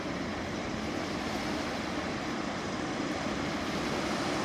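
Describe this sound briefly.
Small waves washing on a shingle shore, under the drone of an approaching Griffon 12000TD hovercraft's engines and ducted propellers.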